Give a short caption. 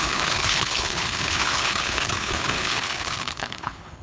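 Fireworks going off.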